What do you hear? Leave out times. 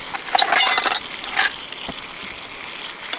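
Light metallic clinks and rattles from an aluminium camping stove cookset heating water.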